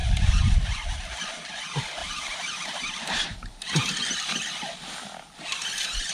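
Wind buffeting the microphone with a rough low rumble that dies away after about a second and a half. After that there is faint outdoor noise with a couple of light knocks.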